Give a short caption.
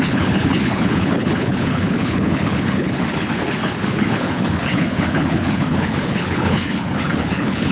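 Loaded freight hopper and gondola cars rolling past on steel wheels: a steady rumble with clickety-clack over the rail joints and sharp clanks and squeaks.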